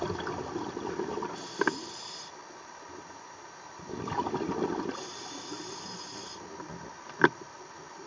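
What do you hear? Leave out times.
A scuba diver breathing through a regulator.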